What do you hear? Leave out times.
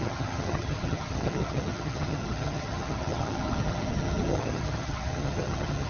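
Case IH tractor's diesel engine running steadily, driving the auger of a J&M grain cart that is unloading shelled corn into a gravity wagon.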